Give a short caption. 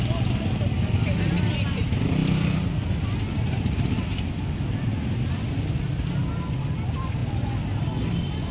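Busy street crowd: many people talking around the microphone, with motorcycle and traffic engines running and passing.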